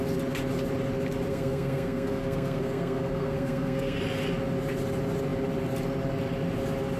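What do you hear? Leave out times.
Steady electrical hum of equipment, holding several fixed pitches, with a few faint taps and handling sounds.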